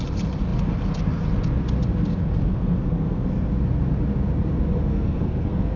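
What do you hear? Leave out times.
Steady low rumble of engine and tyre noise inside a moving car's cabin.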